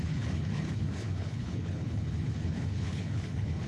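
Steady low rumble of a KTM tram running along its rails, heard from inside the car.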